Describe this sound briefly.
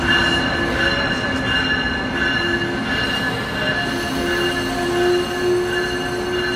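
Amtrak passenger train rolling along the platform inside an underground station: a low rumble with several steady high-pitched squealing tones from the wheels.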